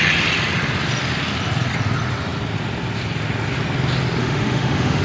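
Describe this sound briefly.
Street traffic: the engines of passing motorbikes and a van over steady road noise.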